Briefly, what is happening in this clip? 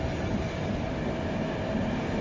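Long night train of passenger coaches and car-carrier wagons rolling past along the platform.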